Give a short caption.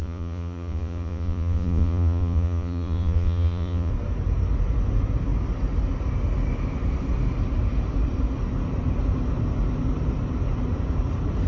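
Interior road noise of a Volkswagen Polo GT on the move.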